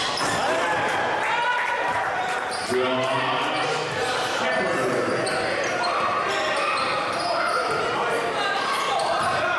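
A basketball bouncing on a hardwood gym floor during live play, amid the many overlapping voices of the crowd and players in a gymnasium.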